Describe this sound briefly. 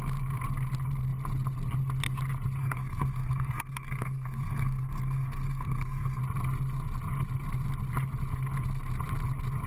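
Mountain bike rolling fast over a gravel singletrack, heard from a camera mounted on the front of the bike: a steady rumble of tyre and wind noise.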